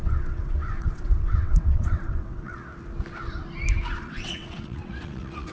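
Crows cawing in a fast series of short, harsh calls, two or three a second, through the first half. A few higher calls follow about four seconds in, over a low rumble.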